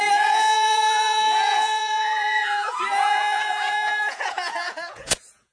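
A man screaming in celebration: one long held yell of about three seconds, then a second held yell of over a second, followed by shorter shouts. Near the end a single sharp click, after which the sound cuts off.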